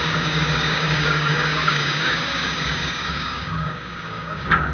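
Renault Clio RS rally car engine running at steady revs, then easing off about three and a half seconds in as the car slows for a corner. A single sharp knock near the end.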